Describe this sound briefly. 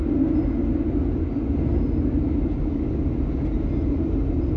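Tram running along its rails, heard from the driver's cab.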